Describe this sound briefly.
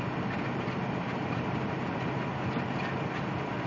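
Steady in-cab drone of a big rig at highway speed: engine hum and tyre noise on a wet road, with light rattles and clicks from the cab.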